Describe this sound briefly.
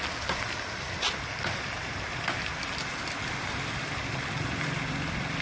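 Steady rush of river water spilling over a small weir.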